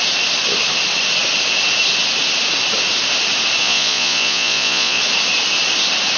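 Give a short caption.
Heavy monsoon rain falling on dense forest foliage, with rainwater running down the trail: a loud, steady hiss, with a thin steady high tone over it.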